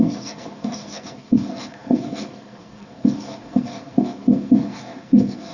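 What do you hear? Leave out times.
Marker pen writing on a whiteboard: a string of short, separate strokes with small gaps between them.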